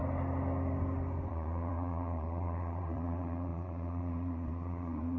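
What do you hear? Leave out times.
Large gong on a stand droning: a steady low hum, with a higher moaning tone that breaks off and comes back several times.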